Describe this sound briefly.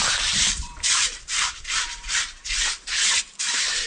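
Mason's trowel scraping and spreading wet cement mortar along the top of a concrete-block wall, in a run of quick strokes with a few longer sweeps.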